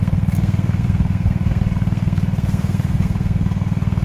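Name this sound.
engine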